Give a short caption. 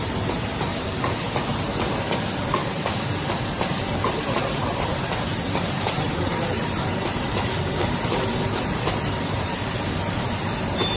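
Automatic inductor testing and packaging machine running: a steady hiss and rattle with many small clicks from its vibratory bowl feeder and pneumatic handling parts.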